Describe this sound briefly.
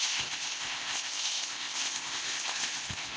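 Clear plastic wrap and bubble wrap crackling and crinkling as they are pulled off a cardboard box by hand, with a few soft bumps of handling.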